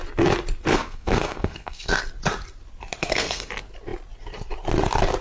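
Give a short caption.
Ice blocks coated in matcha powder bitten and chewed close to the microphone.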